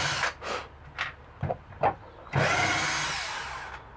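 Cordless drill-driver driving screws into wood. It runs for under a second at the start, gives a few short blips, then makes a longer run of about a second and a half near the end that fades as it stops.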